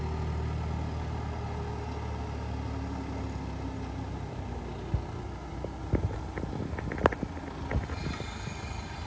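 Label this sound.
backup alarm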